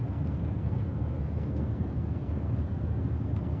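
Steady low rumble of a car ferry's engines under way, mixed with wind on the microphone.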